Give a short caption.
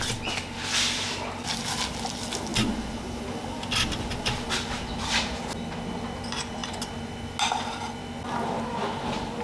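Light clicks and taps of river mussel half-shells being handled and set down on a wooden cutting board.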